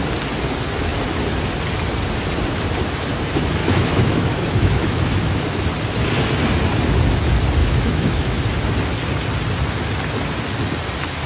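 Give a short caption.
Steady rain with low rolling thunder underneath.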